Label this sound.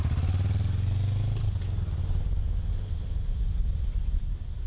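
motorcycle engine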